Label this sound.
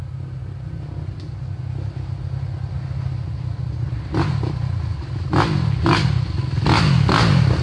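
dirt bike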